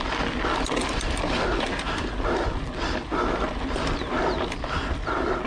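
A cyclist breathing hard from exertion, heavy rhythmic breaths at about one a second, close to the microphone. A few light clicks come about half a second in.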